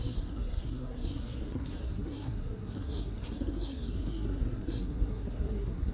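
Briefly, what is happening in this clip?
Small birds chirping, many short high downward-sliding chirps repeating over and over, over a steady low background rumble.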